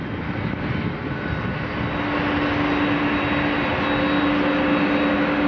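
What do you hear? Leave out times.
Boeing 777-200's twin Pratt & Whitney turbofans running at low power as the airliner rolls slowly after landing: a steady hum with a held droning tone.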